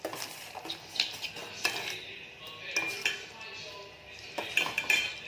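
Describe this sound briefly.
Steel spoon scraping and clinking against a steel pot as thick sauce is stirred.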